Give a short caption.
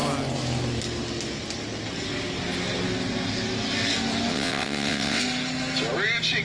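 Several Renegades-division race car engines running around a short oval, their pitch rising and falling as the cars pass and change speed.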